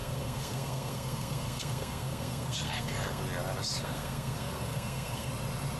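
Steady low rumble of a car engine idling, heard from inside the cabin, under some quiet speech.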